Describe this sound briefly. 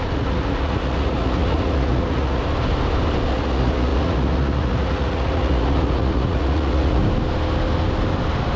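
Motorcycle engine running at a steady cruising speed, with heavy wind buffeting on the microphone and road noise.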